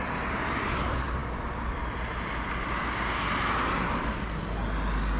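Steady rush of road traffic passing on a highway, with wind noise on the microphone; a low rumble grows near the end.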